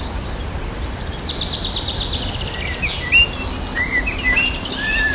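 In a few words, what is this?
songbird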